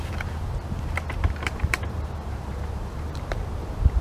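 Footsteps through dry leaves and brush: scattered light crackles and snaps over a steady low rumble.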